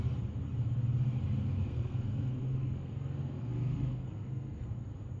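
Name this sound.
rumble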